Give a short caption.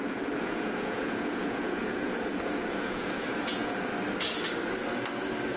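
Pastries deep-frying in a wok of hot oil: a steady bubbling sizzle over a low kitchen roar, with a few sharp clicks and taps of metal utensils.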